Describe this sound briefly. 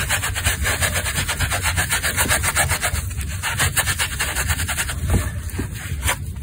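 A small piece of kitchen sponge scrubbing watery black acrylic paint over a cast-cement head, in faint, quick, repeated rubbing strokes.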